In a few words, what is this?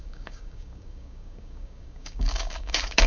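card pack wrapper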